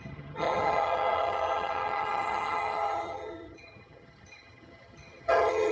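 NJ Transit commuter train's horn sounding as it approaches a road crossing: one long, steady blast of about three seconds, then a second blast starting about five seconds in that drops in pitch as the train comes by.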